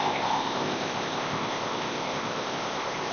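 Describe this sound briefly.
Floodwater rushing steadily along a street as a fast, turbulent torrent, a continuous even rushing noise.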